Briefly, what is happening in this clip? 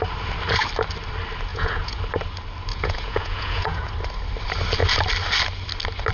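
Skis running and scraping over snow with a steady rush of wind noise and many scattered sharp knocks and clicks.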